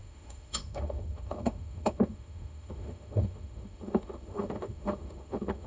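Screwdriver blade clicking and scraping in small slotted screws on steel sewing-machine parts, in an irregular run of faint metal ticks with one sharper click about two seconds in.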